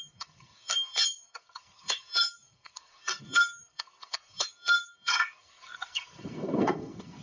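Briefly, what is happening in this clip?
Blacksmith's hammer striking steel on an anvil while forging an axe head.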